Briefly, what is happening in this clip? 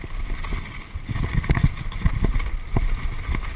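Old Specialized FSR full-suspension mountain bike ridden fast down a dirt trail: wind rushing over the microphone, tyres rumbling on the dirt, and the bike rattling, with sharp knocks over bumps, several of them louder.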